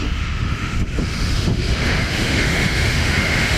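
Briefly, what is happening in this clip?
DB class 245 diesel-electric locomotives hauling a regional express train past, a steady engine drone with a low rumble.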